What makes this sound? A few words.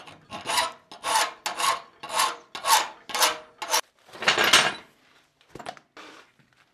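hand file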